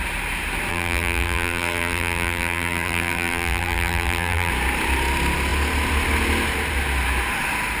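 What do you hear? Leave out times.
Go-kart heard from on board while lapping at speed: its motor note rises and falls through the corners over a steady rushing noise and low rumble.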